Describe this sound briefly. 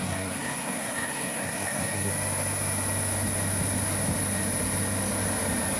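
Irish Rail 22000 class diesel multiple unit pulling out of the station.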